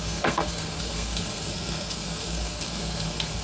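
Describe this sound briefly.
Meat sizzling on a round electric grill plate: a steady frying hiss under a low hum.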